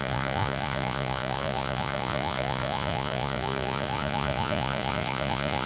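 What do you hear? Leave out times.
Vehicle engines idling in street traffic.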